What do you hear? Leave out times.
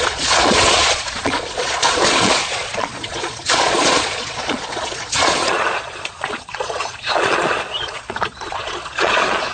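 Muddy water being bailed with a plastic bucket.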